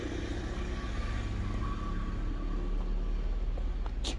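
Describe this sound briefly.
Steady low rumble of a car running nearby.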